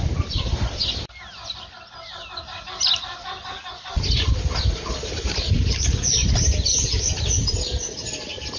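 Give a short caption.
Small birds chirping outdoors, many short, high, repeated calls, over a low rumble.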